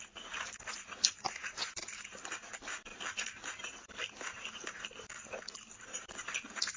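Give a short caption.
Chewing and wet mouth sounds of someone eating rice and curry with the hand, with small irregular clicks and squelches as the fingers mix and scoop the rice on the plate.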